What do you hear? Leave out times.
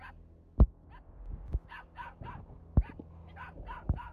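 Puppy yipping in quick runs of three or four short, high-pitched barks, repeated several times. A few sharp knocks come in between.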